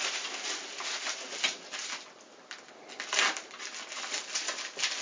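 Plastic bubble wrap crinkling and rustling as it is pulled off a small foot switch, with a brief quieter lull midway.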